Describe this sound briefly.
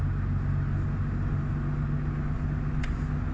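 City bus running along a street, heard from inside the passenger cabin: a steady low engine hum with road noise.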